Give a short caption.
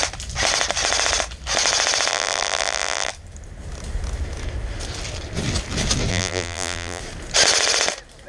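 Airsoft electric gun firing full-auto bursts.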